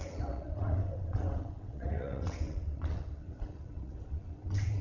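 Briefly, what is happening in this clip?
Indistinct voices echoing in a large hall, over repeated low thuds.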